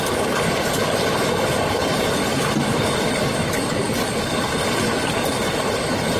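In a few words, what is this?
stream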